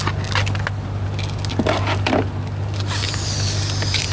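A man blowing hard into a breath-alcohol test tube, a steady hiss of air starting about two and a half seconds in, with scattered clicks and crackles before it over a steady low hum.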